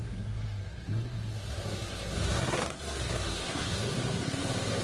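1985 Ford Bronco engine revving hard through its loud Cherry Bomb exhaust for a two-wheel-drive burnout on snow, first heard from inside the cab, then from outside after a sudden change about three seconds in. The driver suspects only one rear tire was spinning.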